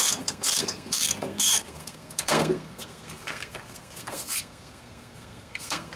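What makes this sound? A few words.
cordless drill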